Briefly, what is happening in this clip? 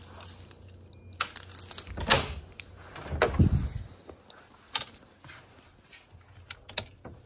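A bunch of keys jangling amid scattered clicks and handling knocks, with one heavy thump.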